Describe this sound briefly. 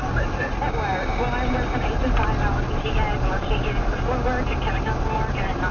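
Car cabin noise while driving slowly: a steady low rumble of the engine and tyres, with indistinct voices over it.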